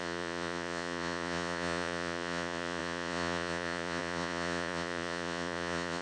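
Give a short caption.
Steady idling hum with an even rushing noise, heard inside the cab of a parked vehicle.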